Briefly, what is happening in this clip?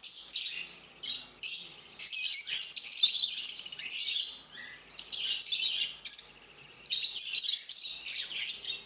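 A flock of caged budgerigars chirping and chattering rapidly and continuously, with a few short lulls.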